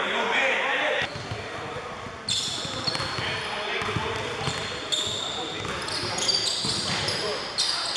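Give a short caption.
Pickup basketball game on a hardwood gym floor: the ball bouncing, sneakers squeaking in short high-pitched chirps, and players calling out indistinctly, all echoing in a large gym.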